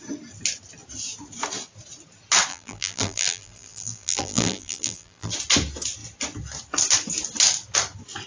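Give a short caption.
Wooden frame being fitted and pressed down onto a plywood-and-foam hive body by hand: irregular knocks and clicks of wood on wood.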